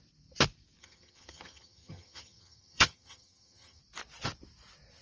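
A few sharp crunching cracks at uneven intervals, with softer crackling between them: dry bamboo litter, twigs and soil being crushed or struck in a bamboo thicket.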